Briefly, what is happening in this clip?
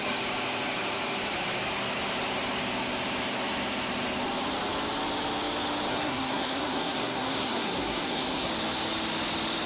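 Supercharged inboard engine of a 26 ft American offshore powerboat running hard under way.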